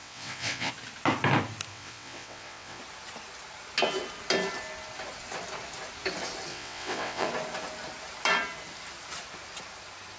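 A knife chopping through raw chicken on a wooden table, a few heavy chops about one and a half seconds in. Then a wooden spoon stirring and knocking in an aluminium pan, with the metal ringing briefly at several of the knocks.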